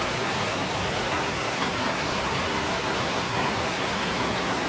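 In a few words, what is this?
rain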